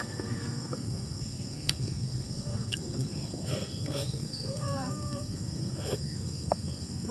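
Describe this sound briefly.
Steady high-pitched drone of an insect chorus, with scattered small clicks and smacks of eating by hand and a few short chirping calls.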